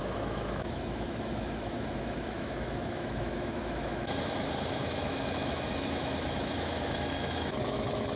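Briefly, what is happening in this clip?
The 12.9-litre PACCAR MX-13 six-cylinder diesel of a 2016 DAF XF 510 tractor unit idling steadily.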